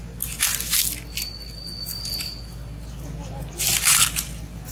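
Dry leaves crackling and rustling in short bursts as a young macaque paws at the leaf litter, the loudest cluster about four seconds in, with a couple of sharp clicks near the start.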